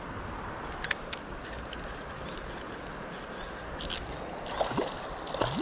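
Steady rush of flowing river water, with a few sharp clicks about half a second in and again a little past the middle.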